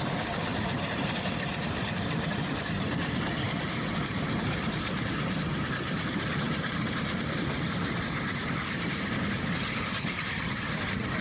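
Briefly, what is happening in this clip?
Steam trains passing: a steam locomotive working past with its train of goods vans.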